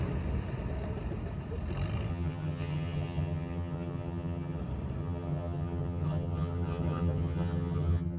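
Long-tail boat engine running steadily at low speed, a low hum under a hiss of wind and water. Near the end the hiss drops away and the engine's low hum stands out.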